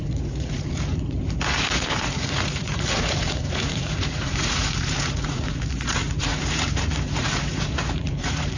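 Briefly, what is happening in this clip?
Plastic cling film crinkling and rustling in irregular bursts as it is pulled tight and wrapped around a sandwich.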